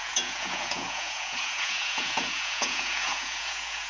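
Chicken and spice paste sizzling in a metal kadhai while a spatula stirs and scrapes them, with a few sharp knocks of the spatula on the pan. This is the bhuna stage, frying the masala down until it reddens.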